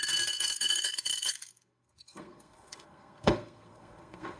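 Metal screws dropped into a terracotta clay saucer: a quick run of clinks with the dish ringing, lasting about a second and a half. After a brief silence, a single knock about three and a half seconds in.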